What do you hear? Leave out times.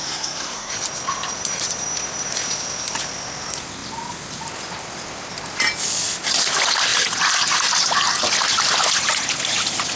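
Wood fire crackling under a pan of water, with scattered clicks and a few short chirps.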